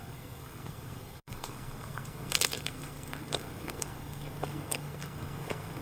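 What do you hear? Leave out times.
A person biting into and chewing a fresh leaf wrap of beef tongue.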